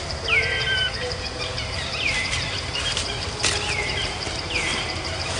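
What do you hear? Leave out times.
Forest ambience.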